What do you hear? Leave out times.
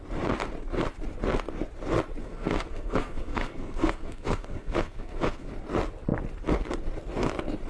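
Crushed ice being chewed close to a clip-on microphone.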